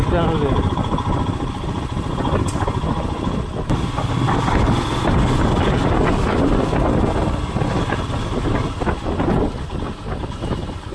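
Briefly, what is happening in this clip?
Royal Enfield Himalayan's single-cylinder engine running at low speed as the motorcycle rides slowly along a rough dirt trail, heard from the rider's seat.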